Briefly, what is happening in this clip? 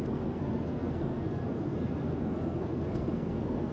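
Steady low rumble and rush inside the cabin of a Boeing 737-700 in flight: its CFM56-7B turbofan engines and the airflow over the fuselage, heard as an even noise with no change in level.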